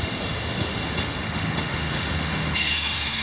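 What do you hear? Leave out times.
Voyager diesel multiple unit arriving on the track alongside, its diesel engines running with a steady low hum.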